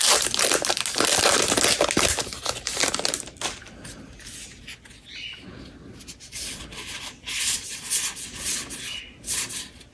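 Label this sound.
booster pack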